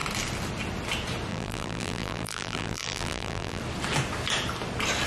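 Pizza being chewed close to the microphone: a quiet stretch broken by short, sharp mouth clicks and crunches, two louder ones about two and a half seconds in.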